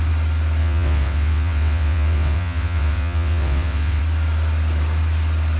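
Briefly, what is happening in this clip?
Concrete pump running steadily, a loud low drone with a faint regular pulse, as concrete is pumped through the hose into a foundation footing.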